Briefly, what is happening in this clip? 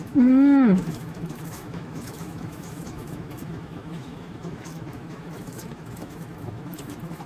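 Fingers squishing and mixing soft, ghee-soaked rice on a steel plate: a faint wet squelching with light clicks.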